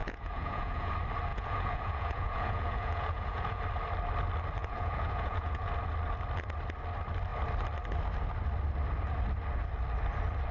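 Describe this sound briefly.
Steady wind rumble on a bicycle's handlebar-mounted camera while riding in traffic, mixed with road noise and passing vehicles.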